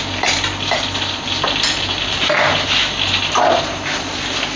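Cumin seeds frying in hot butter and ghee in a frying pan, a steady sizzle with several sharp clicks and pops spread through it. This is the tempering stage: the cumin crackling shows it has cooked and the pan is ready for the onion.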